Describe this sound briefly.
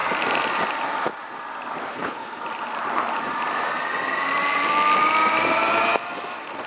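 Sport motorcycle engine running on the move, its pitch rising and falling with the throttle through the bends, over a haze of wind noise.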